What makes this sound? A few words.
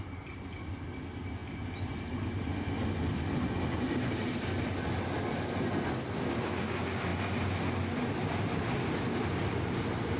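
train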